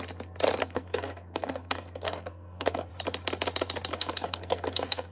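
A metal spoon stirring whipped coffee in a glass, clinking against the glass in rapid, irregular clicks. A steady low hum runs underneath.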